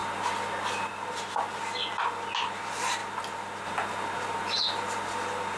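A metal teaspoon clicking against a plastic cup and a ceramic bowl while scooping out thick rice syrup, with three sharp clicks close together in the middle and a few lighter ticks. A few faint high chirps come at the start and near the end.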